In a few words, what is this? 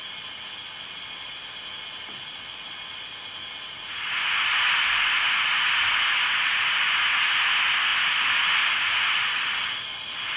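model steam locomotive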